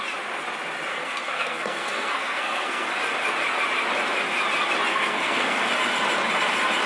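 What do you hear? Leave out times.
Peg Perego John Deere Ground Force 12-volt ride-on toy tractor driving across a concrete floor towing its trailer: a steady rattling rumble from its electric drive and hard plastic wheels, getting steadily louder.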